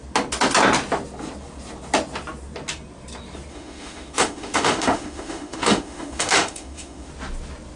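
Sharp plastic clicks and knocks, in several short clusters, as a long screwdriver works at the rear plastic cover of an Epson WF-R5690 printer to free it. The loudest knock comes about six and a half seconds in.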